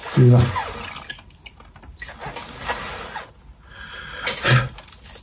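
Small, fairly dry sponge rubbing over an agateware mug at the handle joint as the join is blended smooth: a soft, scratchy wiping rustle lasting about three and a half seconds.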